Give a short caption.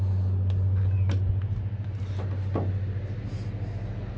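Steady low engine hum.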